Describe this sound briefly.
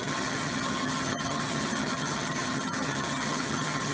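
High-volume electric in-tank fuel pump running steadily on a stock Ford Mustang fuel pump hanger: an even hum with a hiss. With the hanger's restrictive 1/4-inch return line, the pump is picking up air bubbles and cavitating, and the fuel pressure climbs and bounces.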